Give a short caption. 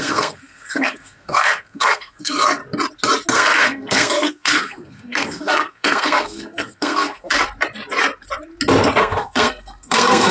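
A spoon knocking and scraping against a cooking pan as food is stirred.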